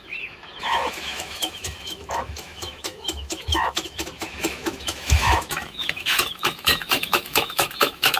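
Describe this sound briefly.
Chickens clucking.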